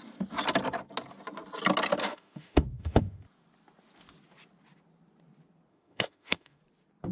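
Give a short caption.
Items clattering and being rummaged in a plastic cooler.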